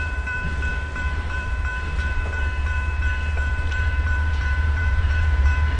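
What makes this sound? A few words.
crossing bell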